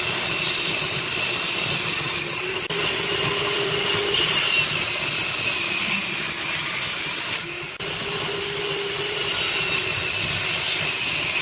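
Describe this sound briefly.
A jointer running while a board is fed across its cutterhead, a steady machine hum with several held tones.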